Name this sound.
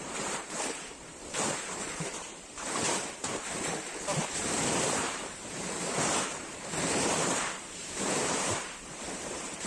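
sea waves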